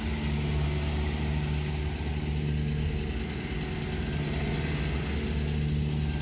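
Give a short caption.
Takeuchi TB240 mini excavator's diesel engine running under working load.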